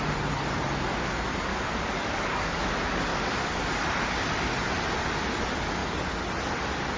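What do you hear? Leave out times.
Steady city street traffic noise.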